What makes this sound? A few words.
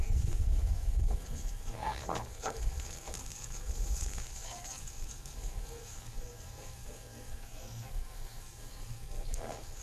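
wolf pup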